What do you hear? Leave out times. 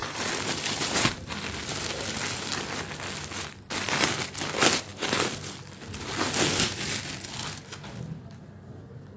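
Plastic packaging crinkling and rustling in irregular bursts as hands pull open a courier polybag and handle clear-wrapped suit fabric.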